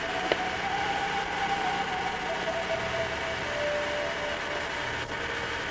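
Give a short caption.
Steady hiss and low hum from a consumer camcorder's own recording noise, broken by a few faint clicks and some brief faint tones.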